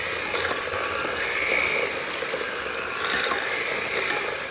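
Cuisinart electric hand mixer running steadily, its beaters turning in a stainless steel bowl as they cream butter with brown and white sugar, with a few short clicks along the way.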